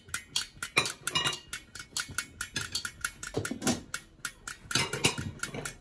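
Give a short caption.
Ceramic plates, bowls and metal cutlery clinking and clattering as a table is cleared and set, a run of irregular sharp knocks and clinks.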